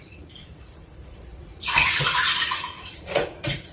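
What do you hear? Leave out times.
Milk being poured from a carton into a tin and tipped into a steel pot: faint, intermittent pouring and trickling of liquid.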